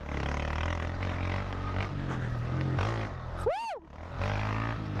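A 160 cc motorcycle engine running at low revs, picking up briefly about two seconds in and dropping off near four seconds. There is one short shout from the rider near four seconds.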